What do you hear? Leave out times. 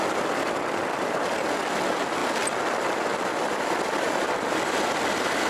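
Honda Super Cub 110 motorbike ridden with an action camera's built-in microphone exposed to the wind.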